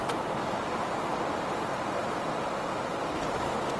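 Steady road and engine noise inside the cabin of a second-generation Toyota Vellfire minivan driving along at a steady pace, its 2.5-litre four-cylinder with CVT. A single short click sounds just after the start.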